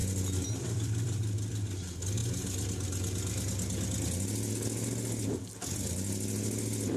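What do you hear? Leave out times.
Truck engine running under load, revving up and down in repeated surges while the truck climbs a rocky wash on a tow strap.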